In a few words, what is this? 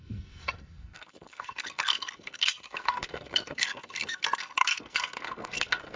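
ratchet wrench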